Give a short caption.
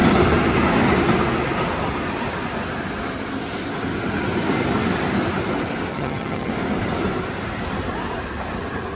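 Freight train passing through a station on the near track.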